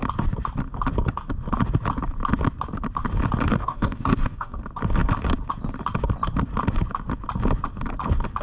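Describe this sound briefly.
A ridden pony's hooves clip-clopping in a steady, even run of hoofbeats.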